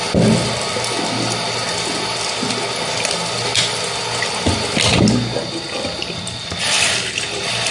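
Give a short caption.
Bathroom sink tap running steadily while someone rinses after brushing their teeth, with scattered splashes and small knocks.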